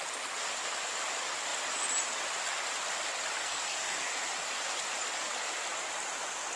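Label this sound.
creek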